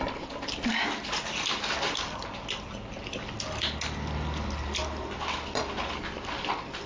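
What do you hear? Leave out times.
Eating noises at a table: scattered small clicks and light clinks of plates and sauce bowls, with mouth sounds, as steamed momos are dipped and eaten by hand.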